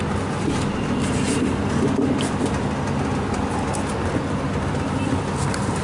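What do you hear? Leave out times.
Steady low background rumble.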